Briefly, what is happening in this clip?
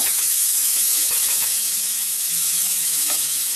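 Sliced onions, tomatoes and green chillies sizzling in hot oil in an aluminium kadai while a metal spatula stirs and scrapes them around the pan, with a few sharper knocks of the spatula on the pan late on.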